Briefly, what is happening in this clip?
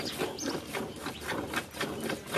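Cow being milked by hand.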